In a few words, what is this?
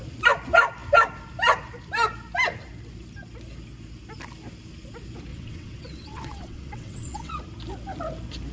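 dog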